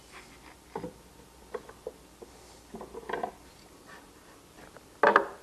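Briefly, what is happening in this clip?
Pipe clamps handled and tightened across a freshly glued wooden panel on a workbench: scattered knocks and clicks of the clamp jaws, iron pipes and wood.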